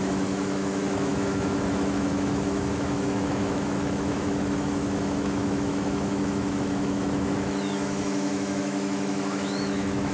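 Powered parachute's engine and propeller running at a steady speed: a loud, constant drone.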